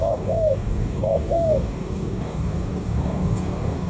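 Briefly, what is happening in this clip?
Spotted dove cooing.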